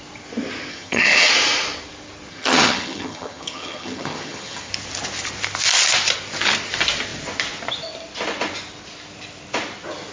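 A shot glass is set down hard on a table about two and a half seconds in, a single sharp knock and the loudest sound. Around it are softer handling noises: a short rustle, several light knocks and clicks, over a faint steady hum.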